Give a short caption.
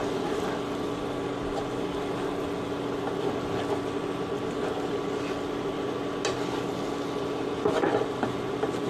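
Spatula knocking and scraping in a skillet as a stir-fry of rice cakes and roasted cauliflower is tossed, with scattered sharp clacks against the pan and a little sizzling over a steady hum.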